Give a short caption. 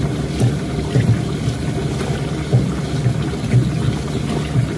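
Tap water runs steadily into a steel bowl in a stainless sink, with a steady low hum underneath.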